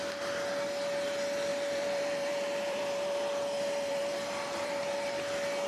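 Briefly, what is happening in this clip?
AGARO Rapid 1000-watt wet and dry vacuum cleaner running steadily with a constant whine, sucking dust off a tiled floor through its floor nozzle.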